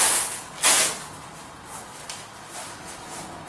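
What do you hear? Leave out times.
Hook-and-loop (Velcro) strap of a blood pressure cuff being pulled apart.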